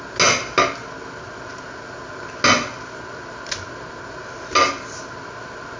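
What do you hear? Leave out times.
Metal kitchen tongs clinking against a metal baking tray and a china plate as potato croquettes are lifted off one at a time.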